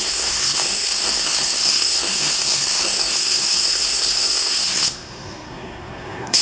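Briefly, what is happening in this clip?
Tattoo machine buzzing steadily as the needle lines a design into skin.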